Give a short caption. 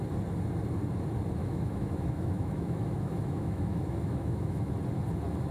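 Steady cabin noise inside an Airbus A320neo on approach, from its Pratt & Whitney PW1100G geared turbofan engines and the airflow past the fuselage: a loud, even, deep rumble.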